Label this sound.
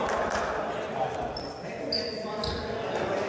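volleyball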